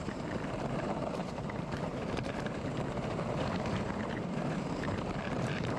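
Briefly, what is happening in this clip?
Skateboard wheels rolling over a rough, cracked path, a steady rumbling noise with no letup.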